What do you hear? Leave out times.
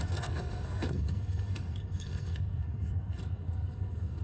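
Small metal parts being handled by hand in a car engine bay: a few sharp metallic clinks.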